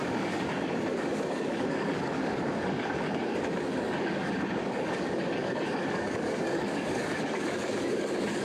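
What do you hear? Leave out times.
Freight train cars rolling past close by.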